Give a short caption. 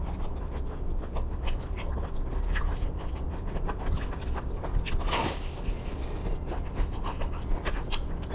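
Close-miked chewing of a crisp fried sesame ball: the crust crackles and crunches in many small snaps.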